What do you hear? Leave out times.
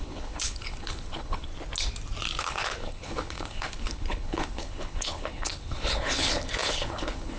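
Close-up eating sounds of rice and chicken eaten by hand.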